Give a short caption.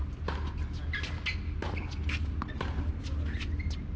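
Tennis ball being struck by rackets and bouncing on a hard court during a rally.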